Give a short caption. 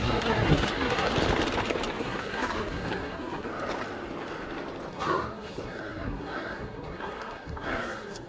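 Wind rushing over the camera microphone with mountain-bike tyres rolling on a dirt trail during a fast descent.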